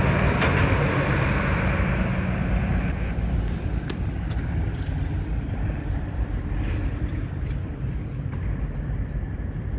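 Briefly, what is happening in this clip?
A heavy road vehicle going past close by.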